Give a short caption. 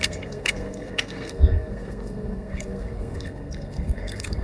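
Small dog chewing a raw duck foot: irregular wet crunches and clicks of teeth on the small bones, with a couple of low thumps.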